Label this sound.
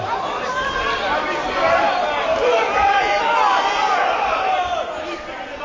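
crowd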